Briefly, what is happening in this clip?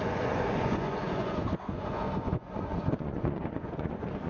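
Kick-scooter wheels rolling fast over asphalt and paving stones, a continuous rough rumble, with road traffic mixed in.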